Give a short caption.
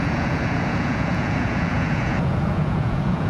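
Jet engines of an Airbus A319 airliner running at taxi power, a steady whine and rush.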